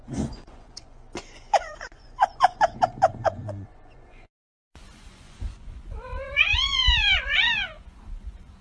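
Domestic cat vocalising: a quick run of short meows, about six in a second, then a long wavering meow that rises and falls in pitch.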